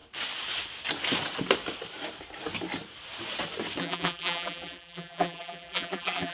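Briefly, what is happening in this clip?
Bubble wrap and plastic packaging crinkling and rustling as it is pulled out of a cardboard box, with many small sharp crackles and taps.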